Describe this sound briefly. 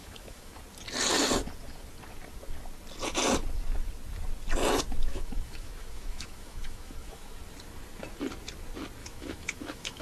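A man eating jjajangmyeon noodles.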